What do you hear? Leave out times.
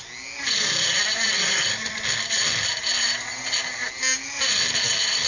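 Dremel rotary tool with a wire wheel running inside an aluminium airsoft gearbox shell, scrubbing old glue residue out of the wire channel. A steady motor whine runs under repeated short bursts of high-pitched scraping as the wheel is pressed against the metal and eased off again.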